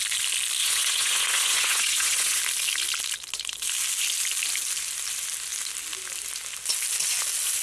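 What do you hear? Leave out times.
Scattered light clicks and knocks.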